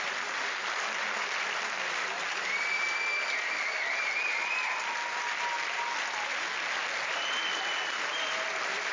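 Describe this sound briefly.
A large concert audience applauding steadily and at length after a performance.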